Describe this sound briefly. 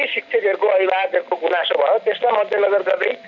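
Speech only: a person talking continuously, with a thin, narrow-band sound like a radio broadcast.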